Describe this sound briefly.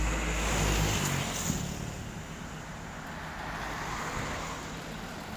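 Komatsu PC78US mini excavator's diesel engine and hydraulics running steadily while loading a dump truck, with a few sharp knocks of rock and bucket.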